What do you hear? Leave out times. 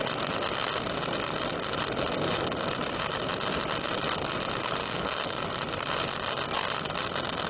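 Bicycle rolling over a crushed-gravel trail: a steady crunching tyre noise with frequent small rattles and knocks.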